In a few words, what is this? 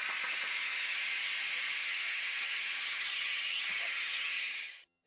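pressure cooker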